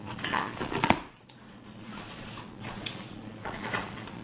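Plastic shrink wrap crinkling and a cardboard box being handled and opened by hand, with a sharp knock about a second in.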